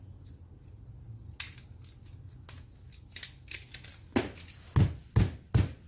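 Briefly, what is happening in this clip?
Hammer blows on the metal parts of a Keyang ACT-100SN disc grinder. A few heavy strikes come first.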